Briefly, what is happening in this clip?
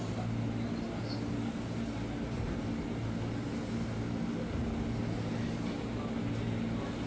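Former JR 205 series electric commuter train (KRL) braking to a stop at a platform.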